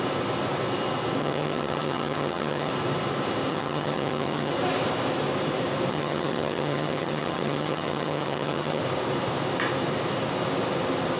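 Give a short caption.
Steady mechanical hum with air noise, as from equipment ventilation, running evenly throughout.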